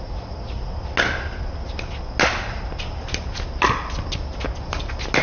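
Pickleball rally: paddles hitting the plastic ball with four sharp pops about a second and a half apart, with fainter knocks between them.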